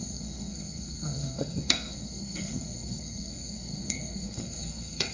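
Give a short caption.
Crickets chirring steadily, a constant high-pitched trill in two bands.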